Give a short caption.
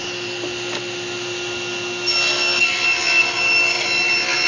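Table saw running with a single blade, cutting a rabbet in a solid walnut board, its motor a steady hum throughout.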